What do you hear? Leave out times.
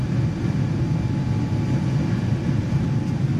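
Steady in-flight cabin noise of a Boeing 787-10: an even, low rush of airflow and its Rolls-Royce Trent 1000 engines, heard inside the cabin.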